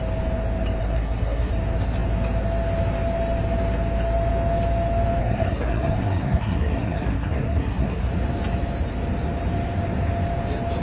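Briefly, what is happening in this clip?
A coach on the move heard from the driver's cabin: steady engine and road noise with a thin, steady whine held throughout.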